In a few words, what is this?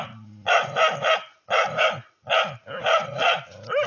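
dog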